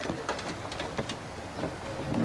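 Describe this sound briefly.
Footsteps on the rungs of a ladder as someone climbs it: a run of light, irregular knocks and clicks.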